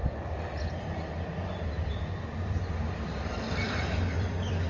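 Rear-loader garbage truck's diesel engine running as the truck rolls closer, a steady low hum that grows gradually louder.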